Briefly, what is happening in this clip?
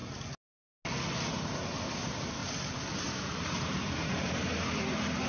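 Steady rushing background noise with a low hum.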